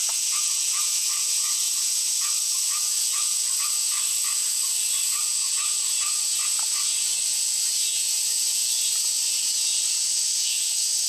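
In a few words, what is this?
insects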